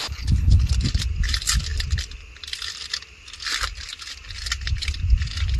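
Crinkling and tearing of a snack wrapper being opened by hand, as scattered short crackles over a steady low rumble.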